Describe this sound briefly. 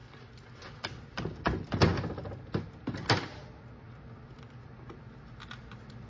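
Hand tools clicking and knocking on the aluminium case of an AB60E automatic transmission while stuck wiring harness connectors are worked loose, in scattered clusters of sharp taps with quieter gaps between.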